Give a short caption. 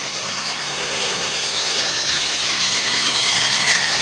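Model diesel train running on its track.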